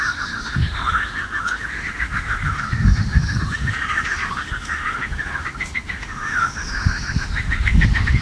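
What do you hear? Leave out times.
A continuous, dense chorus of pulsed animal calls from the lake, with birds singing higher up now and then. Gusts of wind buffet the microphone.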